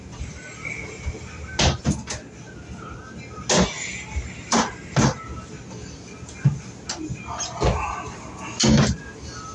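Scattered sharp knocks and clicks of hard objects being handled, about eight in all at uneven intervals, the loudest near the end.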